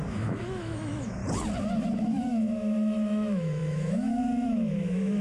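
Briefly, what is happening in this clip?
Racing quadcopter's Xing 2306 2450kv brushless motors and props whining, picked up by the onboard action camera.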